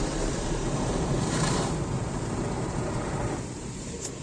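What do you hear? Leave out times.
Automatic car wash gantry working over the car, heard from inside the cabin: a continuous loud rumble and swish of rotating brushes and water spray against the body and windows, swelling and fading as the machine passes.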